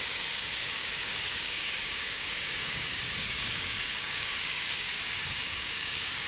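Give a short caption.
Two steam locomotives, LMS Black Five 45231 and LNER A4 4498, whistle one after the other.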